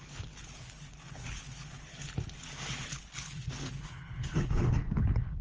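Plastic packaging and bubble wrap rustling and crinkling as hands work inside a cardboard box, with a few louder dull bumps about four and a half seconds in.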